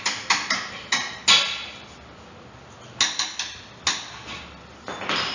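Sharp metallic clinks and taps of tools and parts being handled at a motorcycle's front end, a quick run of them in the first two seconds and a few scattered ones later, with a brief rush of noise near the end.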